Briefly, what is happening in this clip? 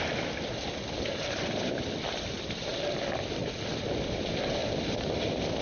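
Mountain bike tyres rolling and splashing through puddles, running water and mud on a flooded lane, a continuous sound that swells and fades.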